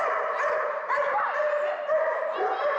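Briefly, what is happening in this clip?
Dogs barking and yipping over and over, almost without a break, in a large indoor hall.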